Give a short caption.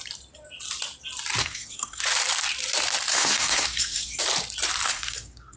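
Dry roots and twigs crackling and snapping in irregular bursts as they are pulled and broken by hand from a tangled root mass.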